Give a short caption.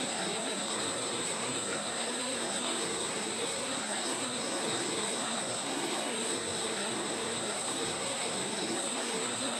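Chorus of crickets singing: a steady high trill with a regular pulsed chirping over it, over a soft even hiss.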